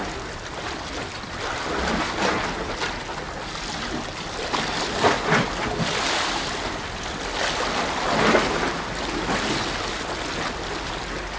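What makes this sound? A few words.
ocean waves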